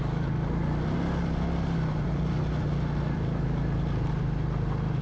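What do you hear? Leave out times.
ATV (quad) engine running close to the microphone as it drives a muddy forest trail, rising and falling in revs a few times as the rider works the throttle.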